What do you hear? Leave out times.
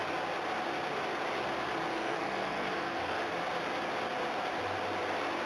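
A suction boat's engines and pump machinery running steadily and loudly, a constant drone with a steady hum through it.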